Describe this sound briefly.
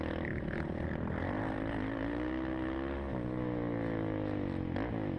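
Sport quad (ATV) engines running and revving up and down again and again as several quads ride together.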